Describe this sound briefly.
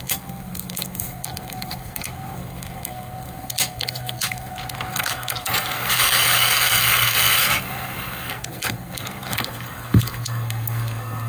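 Small plastic clicks and taps as the two halves of a Sony cassette player's wired remote-control case are handled and pressed together.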